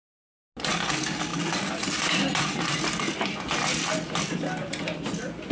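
Umbrella cockatoo working a plastic toy with its beak in its cage: irregular clicking and clattering that starts under a second in, with a louder clack about two seconds in.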